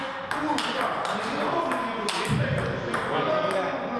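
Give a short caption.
Table tennis play: the plastic ball clicking off rubber-faced paddles and bouncing on the table in rallies, with breaks between points, over indistinct voices.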